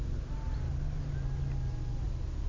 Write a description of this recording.
horses and hounds ... opportunistic recording with parabolic ...